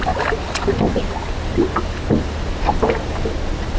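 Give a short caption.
Scattered light knocks and taps in an aluminium fishing boat over water lapping.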